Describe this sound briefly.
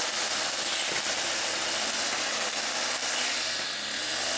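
Petrol brush cutter running with a steady, wavering engine drone.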